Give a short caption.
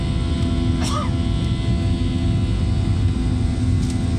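Cabin noise of a Boeing jet airliner climbing just after takeoff: the turbofan engines running at climb power give a steady loud roar with a low rumble and several steady humming tones.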